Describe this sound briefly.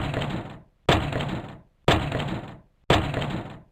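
A live-coded loop of an 'industrial' sample.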